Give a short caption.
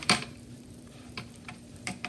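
Scattered light clicks and taps over a faint steady hum.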